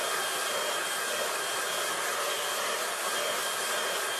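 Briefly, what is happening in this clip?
Handheld hair dryer running steadily, blowing over wet watercolour paint to dry it: an even rushing blow with a faint high whine through it.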